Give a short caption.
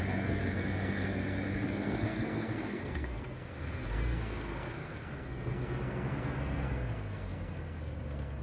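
Off-road SUV engines running during a tow-strap recovery.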